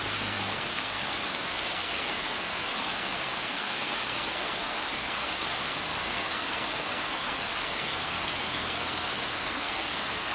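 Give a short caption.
Steady outdoor ambience: an even rushing hiss that does not change.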